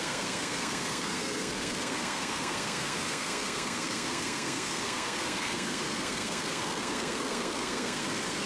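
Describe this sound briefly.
AV-8B Harrier II hovering, its Pegasus vectored-thrust turbofan giving a loud, steady rushing jet noise with no distinct tones.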